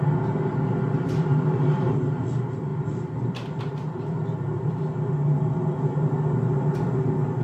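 Moving car's steady low road and engine drone, with a few faint clicks.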